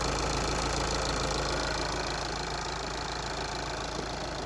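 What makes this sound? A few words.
diesel engine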